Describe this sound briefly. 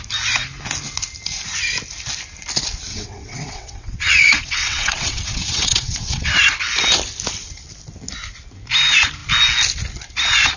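Hand pruning shears (secateurs) snipping plum-tree twigs, sharp clicks at irregular intervals along with the rustle of branches.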